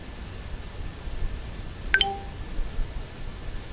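A single short click with a brief ringing tone about halfway through, over a steady low background rumble and hiss.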